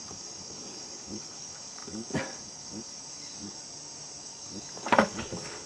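Steady high-pitched insect chorus, with a few sharp knocks: a faint one about two seconds in, and louder ones about five seconds in and just before the end.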